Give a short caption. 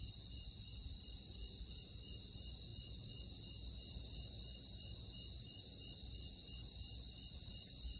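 Cicada chorus: a steady, high-pitched buzz that holds without a break.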